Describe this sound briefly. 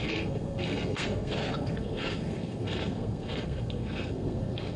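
A person chewing a crunchy kettle-cooked potato chip.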